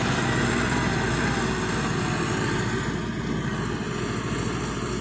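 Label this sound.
tractor engine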